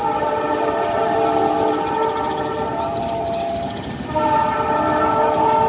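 Train horn sounding two long blasts, each a chord of several notes; the second blast starts about four seconds in.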